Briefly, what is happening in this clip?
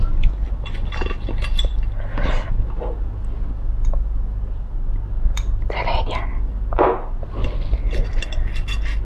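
Close-miked eating of raw sea urchin roe: wet chewing and mouth sounds in irregular short bursts, over a steady low hum.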